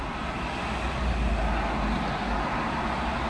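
Low, steady motor-vehicle rumble with an even traffic hiss, swelling slightly in the middle and then easing.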